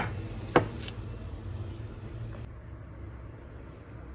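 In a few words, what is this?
baking dish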